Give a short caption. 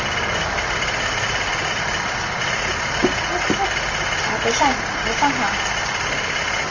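Steady room noise, likely from a running electric fan, with a few brief soft vocal sounds and small clicks of a spoon against a ceramic bowl as a toddler eats.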